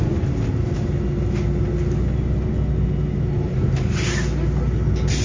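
City bus engine running with a steady low drone, heard from inside the bus. A short hiss of compressed air comes about four seconds in, and a longer one from about five seconds in, as the bus reaches a stop.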